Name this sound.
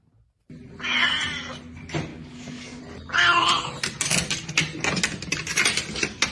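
cat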